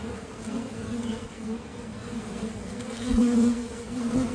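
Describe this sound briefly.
Honeybees buzzing.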